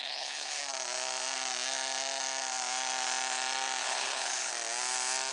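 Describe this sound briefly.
Tiny Moskito 0.17 cc model-airplane engine running flat out with a high, steady buzz.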